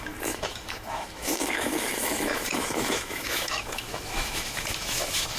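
Close-miked eating: a mouthful of hot-pot food drawn in with the lips and chewed, with wet mouth smacks and small clicks that are busiest and loudest about one and a half to two and a half seconds in.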